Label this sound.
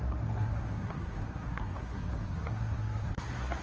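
footsteps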